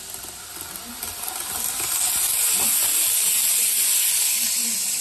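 N gauge model train running along the track: a small electric motor's whir and the wheels on the rails, growing louder as it comes up close, then cutting off suddenly near the end.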